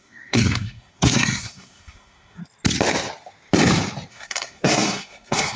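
Aerial fireworks going off overhead: about six loud, sharp bangs at uneven intervals, each dying away within about half a second.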